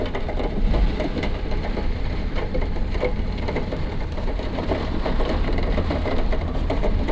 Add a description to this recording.
We experienced a stormy night during our (katrinem and I) stay on the now uninhabited island of Ursholmen. The strong wind hurls the raindrops against the window of the cabin.